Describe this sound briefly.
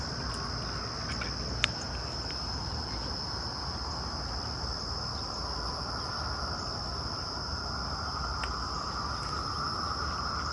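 Steady high-pitched chorus of insects at the lakeshore, a constant even trill, over a low rumble of wind.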